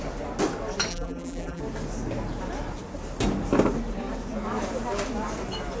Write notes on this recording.
recorded with binaural microphones